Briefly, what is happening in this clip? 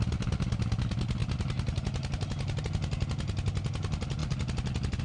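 Tractor diesel engines working hard under heavy load in a tug-of-war, a loud, steady, rapid hammering of firing strokes.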